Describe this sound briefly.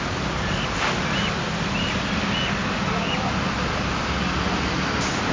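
Steady outdoor background noise with a low rumble, with a few short high chirps.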